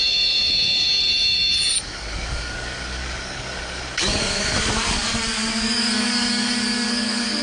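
3DR Iris+ quadcopter's electric motors and propellers whining at idle on the ground, then rising sharply in pitch about four seconds in as the throttle comes up for take-off, settling into a steady high whine in flight.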